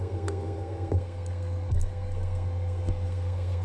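Steady low electrical hum with a few faint short clicks.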